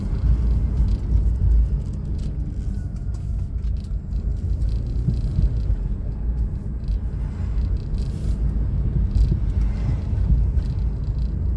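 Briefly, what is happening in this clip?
Low, steady rumble of a car driving on town streets, heard from inside the cabin: engine and road noise, with no sharp events standing out.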